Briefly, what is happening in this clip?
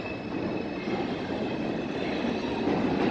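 New York City subway train running through an underground station.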